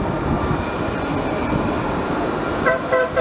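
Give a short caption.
Alstom Citadis light rail tram rolling past at close range, a steady running noise of wheels on rails.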